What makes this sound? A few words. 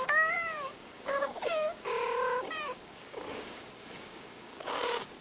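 cat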